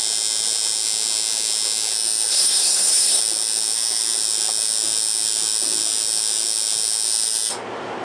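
Tattoo machine running with a steady high-pitched buzz, cutting off suddenly near the end.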